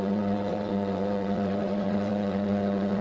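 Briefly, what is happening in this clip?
Commercial bowl dough mixer running steadily.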